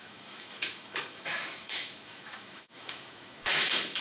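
A few short squeaky dry-erase marker strokes on a whiteboard, then about three and a half seconds in a single sharp, loud knock, the loudest sound, as something is dropped or bumped near the board.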